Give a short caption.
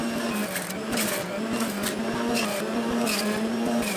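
Electric centrifugal juicer running: a steady motor hum with scattered crunches and clicks as strawberries are pushed down the feed chute onto the spinning cutter.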